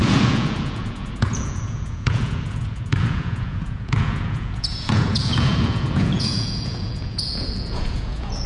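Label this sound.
basketball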